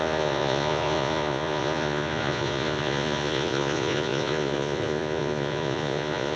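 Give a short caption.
Diesel locomotives CLF2, 4908 and CLP9 hauling a loaded grain train: their engines run steadily.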